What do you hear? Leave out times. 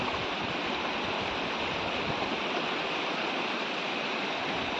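Shallow river rushing over rocks and boulders in small rapids: a steady, even noise of running water.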